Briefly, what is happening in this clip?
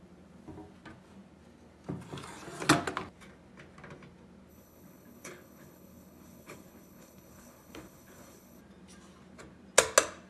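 Plastic faceplate of a Chevrolet car radio head unit being fitted back onto its metal chassis: scattered clicks and knocks of handling.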